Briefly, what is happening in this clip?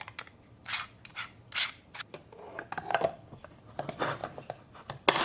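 Plastic Gudetama pudding maker, a hand-cranked egg spinner, being wound.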